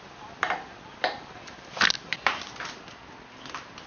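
Steel socket and extension bar clinking against the wheel's lug nuts as they are fitted on: about half a dozen sharp metallic clinks, the loudest about two seconds in.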